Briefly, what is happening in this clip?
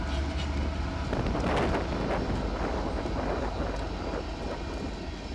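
Freight train passing close by.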